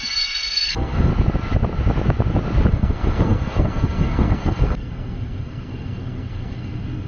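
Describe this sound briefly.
A regional train running on the line, heard in short cut-together takes.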